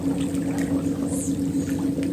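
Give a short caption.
Sea water gently lapping and trickling against shoreline rocks, with a steady low hum running underneath.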